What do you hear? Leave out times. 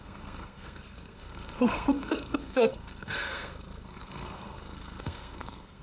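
Domestic cat purring steadily, close to the microphone.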